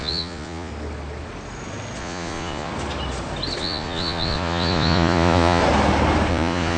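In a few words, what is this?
vehicle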